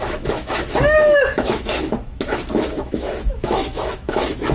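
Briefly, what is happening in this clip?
Wooden spoon stirring thick cake batter in a mixing bowl: repeated scraping and rubbing strokes.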